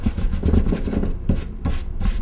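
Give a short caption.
A drawing stick scraping on paper: a couple of single strokes.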